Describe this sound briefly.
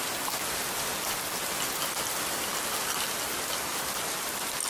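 Steady rain: an even hiss with scattered sharper drop ticks.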